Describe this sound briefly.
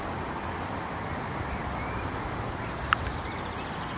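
Outdoor ambience: a steady low rumble.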